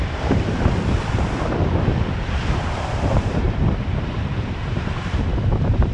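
Wind buffeting the microphone over the steady rush and hiss of water along the hull of a sailboat sailing fast through waves. The hiss grows louder for a couple of seconds about one and a half seconds in.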